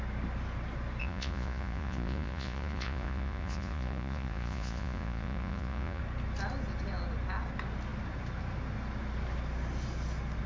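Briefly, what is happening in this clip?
Boat engine running with a steady low hum, with faint voices and a few brief high sounds over it.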